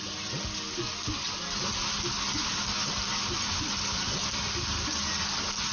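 Boneless chicken frying in hot ghee in a karahi: a steady sizzle with scattered small crackles and clicks.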